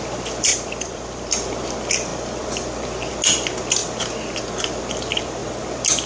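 Chewing a fried chicken drumstick: scattered soft, sharp mouth clicks and smacks about every second, the loudest about three and a half seconds in and another near the end.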